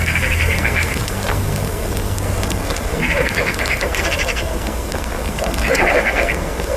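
Eurasian magpie chattering: four harsh, rapid rattling calls of about a second each, over a steady low rumble.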